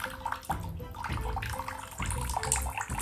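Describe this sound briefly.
Budgerigar bathing in a sink under a thin running tap: the water trickles steadily while the bird splashes and flutters its wet wings in it.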